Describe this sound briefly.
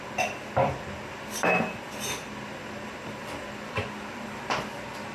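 Bread dough being kneaded by hand on a hard countertop: about six irregular knocks, some with a short clink.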